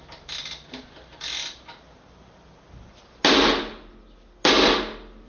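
Three hard, sharp strikes about a second apart, beginning about halfway through, each ringing out briefly, like a tool hitting metal; a few faint knocks come before them.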